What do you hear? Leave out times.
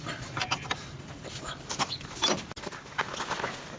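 Scattered clicks and knocks as a spanner is worked on the drain plug and a plastic oil jug is handled and its cap opened.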